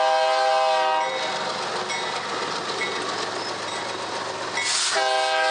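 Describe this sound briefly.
BNSF freight train passing close by, its lead GE ES44AC locomotive (running long hood forward) sounding a multi-tone air horn chord.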